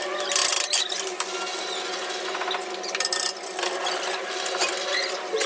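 Irregular clatter and scraping from handling tools and parts, with a louder burst about half a second in and another about three seconds in. No motor is running.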